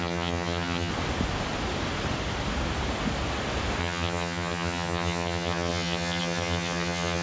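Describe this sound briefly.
Gollinger Wasserfall rushing: water pouring from a rock cave and splashing down over boulders into a pool, a steady even rush.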